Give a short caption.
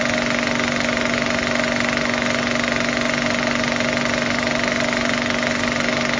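Film projector running, a steady unchanging mechanical sound with a constant hum.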